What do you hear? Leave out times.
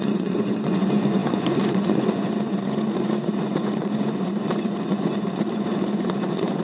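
Off-road buggy engine running steadily, heard from on board the buggy.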